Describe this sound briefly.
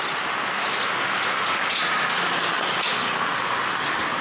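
City street ambience: a steady wash of traffic noise that swells and fades as vehicles pass.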